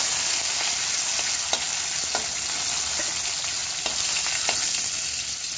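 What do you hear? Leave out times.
Rohu fish pieces sizzling in hot mustard oil in a kadhai, with clicks and scrapes of a spatula against the pan as the fried pieces are lifted out.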